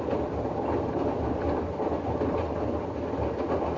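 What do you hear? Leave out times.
LG front-loading washing machine drum tumbling wet laundry in water: a steady motor hum with the churning and sloshing of the load.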